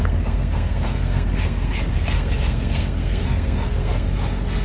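Hand float rubbing over fresh cement render in quick back-and-forth strokes, a rhythmic rasping about three times a second. A steady low rumble runs underneath.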